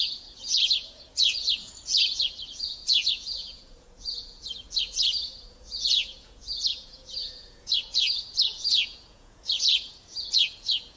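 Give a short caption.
Small birds chirping.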